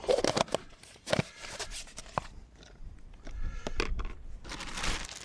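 Food packaging being handled: light clicks as a small plastic tub is emptied over a cast iron Dutch oven, then a stretch of crinkly rustling from a paper or plastic food bag about three seconds in.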